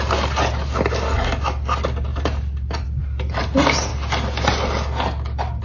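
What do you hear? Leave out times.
Coffee scoop scraping and tapping as ground coffee is spooned into a coffee maker's brew basket, in bursts of clicking and scraping separated by short pauses.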